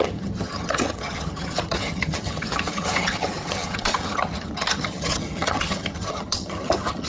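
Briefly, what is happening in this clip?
A large sheet of origami paper being creased and pushed into a folded tessellation by hand: irregular crisp crinkles and small clicks of the paper.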